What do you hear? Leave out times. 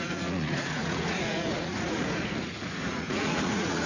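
Several motocross bikes racing on a dirt track, their engines revving up and down over one another as they accelerate and take jumps.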